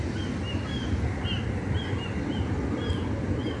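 A bird calling a run of short, high chirps, about three a second, evenly paced, over a faint steady hiss.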